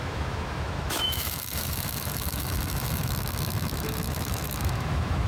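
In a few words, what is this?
bait launcher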